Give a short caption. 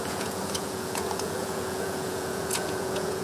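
Steady assembly-hall hum with one droning tone, broken by several sharp clicks and clacks of parts and tools being handled as engine components are fitted by hand.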